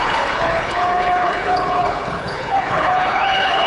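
Crowd noise in a basketball arena during a break between free throws, with a steady murmur of voices and a basketball bounced on the hardwood court.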